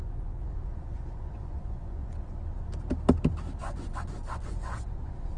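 Steady low hum from a car, with two sharp knocks about three seconds in and a quick run of light clicks right after.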